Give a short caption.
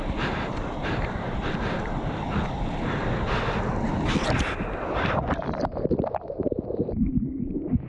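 Ocean surf splashing and rushing against a GoPro held at the water surface, with wind buffeting the microphone.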